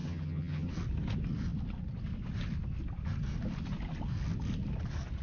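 Wind buffeting the microphone on a small boat at sea: a steady low rumble with faint short clicks throughout.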